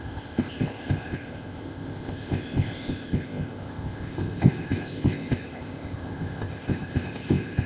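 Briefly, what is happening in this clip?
Frecciarossa high-speed train rolling slowly through the station, its wheels clicking over rail joints and points again and again.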